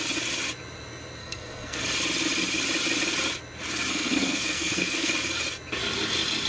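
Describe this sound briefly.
Gouge cutting a spinning root-burl vase blank on a Rikon wood lathe.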